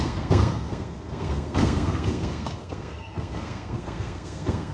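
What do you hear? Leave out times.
R62A subway train running along the track, wheels rumbling and clacking over the rail joints with occasional sharp knocks.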